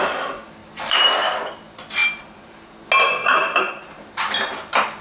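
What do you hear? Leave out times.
Ceramic dishes, lids and metal spoons being picked up and set down on a kitchen counter: a string of separate clinks and knocks, several ringing briefly.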